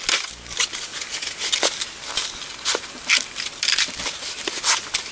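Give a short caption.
Bootlaces being pulled through the eyelets and tightened on leather hunting boots: scattered light rustles and clicks over a faint steady high whine.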